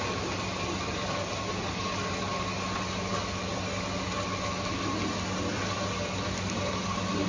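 Steady motor hum: a constant low drone with a faint higher whine, over an even hiss.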